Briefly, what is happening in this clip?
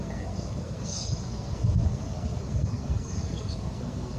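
Small birds giving scattered short, high chirps, some falling in pitch, over a steady outdoor hiss.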